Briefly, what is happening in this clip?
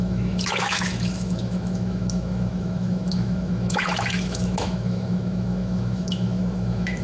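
Water splashing and dripping in a plastic basin as raw chicken hearts are trimmed and rinsed by hand.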